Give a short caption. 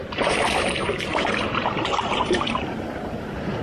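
River water lapping and trickling against shoreline rocks.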